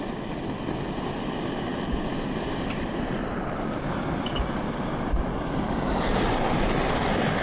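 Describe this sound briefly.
Small gas canister stove burning at full flame under a mug of water that is about to boil over, a steady roar.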